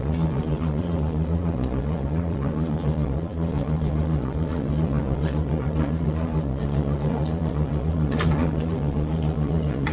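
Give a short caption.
A steady low hum runs throughout, with a few sharp clicks and taps of a kitchen knife cutting bell peppers against the countertop.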